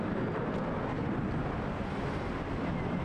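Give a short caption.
Jet airliner engines running loud and steady, a dense even noise with no let-up.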